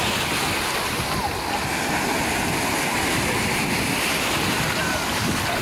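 Small Black Sea waves breaking and washing up the sand at the water's edge in a steady surf wash, with wind buffeting the microphone. Faint shouts and voices of bathers sound in the distance.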